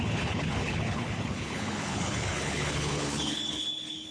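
Dense city road traffic: a mix of motorcycles, auto-rickshaws, cars and a bus running together in a low rumbling din, fading away near the end.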